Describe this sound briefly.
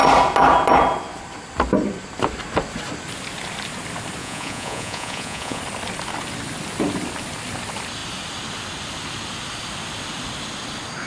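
Hammer driving nails into wood.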